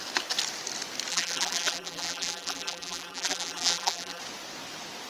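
Small plastic zip-lock bag crinkling and rustling in the hands as a coiled cable is taken out of it, with irregular sharp crackles until about three and a half seconds in, then only a steady hiss.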